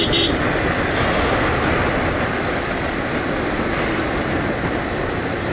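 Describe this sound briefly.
Motorcycle riding through town traffic.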